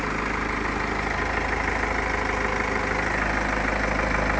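BMW TwinPower Turbo engine idling steadily after being started, running normally after a steam clean of the engine bay.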